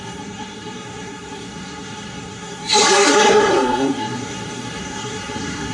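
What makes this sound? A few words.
train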